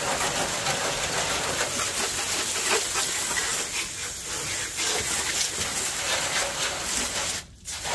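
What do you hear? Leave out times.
A jet of water spraying against the underside of a pickup truck's raised hood, a steady loud hiss and splatter.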